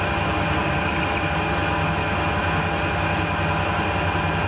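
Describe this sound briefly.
Harrison 12-inch swing metal lathe running under power, turning down an EN1A mild steel bar with a steady mechanical whine.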